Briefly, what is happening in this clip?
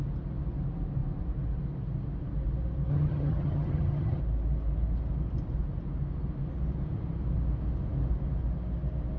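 Steady road and engine noise inside a car cruising on a highway: a continuous low rumble of tyres on the road, with a faint whine that drifts slightly up and down.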